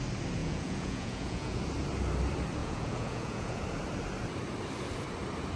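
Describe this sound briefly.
Steady rushing roar of a waterfall, even and unbroken.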